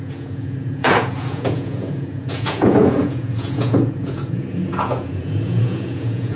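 Kitchen handling clatter: a few separate knocks and clunks, like cupboards and utensils being handled, over a steady low hum. A brief hiss comes near the end.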